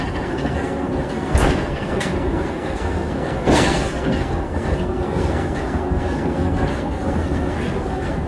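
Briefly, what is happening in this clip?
Sakamoto Cable funicular car running up the track: a steady low rumble of the car's wheels on the rails.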